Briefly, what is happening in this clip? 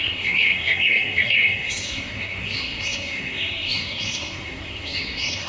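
Birds chirping.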